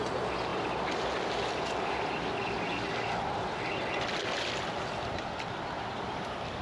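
Hooked fish splashing and thrashing at the surface close to the bank, with a brief louder splash about four and a half seconds in, over a steady rushing noise.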